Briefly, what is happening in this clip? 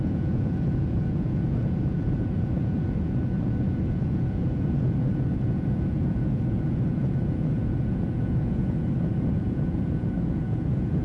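Steady cabin noise of a Boeing 737-800 climbing after takeoff, heard inside the cabin: a deep, even rumble of engine and airflow noise with a few faint steady hums from its CFM56-7B turbofans, unchanging throughout.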